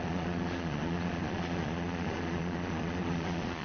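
Diesel-electric locomotive idling, a steady low engine drone under a hiss, with a brief burst of hiss near the end.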